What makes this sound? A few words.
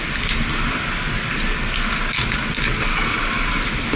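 crab shell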